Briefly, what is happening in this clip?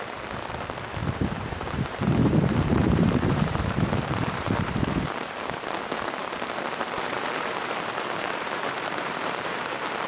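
Heavy downpour: rain hissing steadily and evenly.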